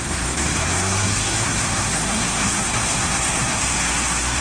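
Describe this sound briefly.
Farm tractor's diesel engine running steadily as it pulls a small round baler through straw stubble, its note dipping and climbing back up a couple of times, over a steady hiss.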